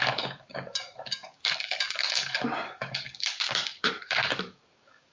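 Cooked crab shell being cracked and pulled apart by hand: a quick run of sharp crackles and snaps lasting about four and a half seconds, then stopping. A short closed-mouth "mm" comes at the very end.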